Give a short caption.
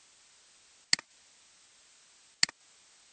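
Computer mouse buttons clicking.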